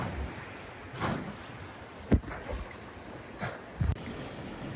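Whitewater river rushing around a raft, with a few sharp knocks or splashes; the loudest comes about two and a half seconds in.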